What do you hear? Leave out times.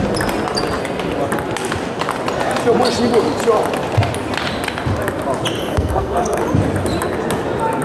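Table tennis balls ticking off paddles and tabletops during rallies, a string of short, sharp, irregular clicks, with play at several tables in the hall overlapping.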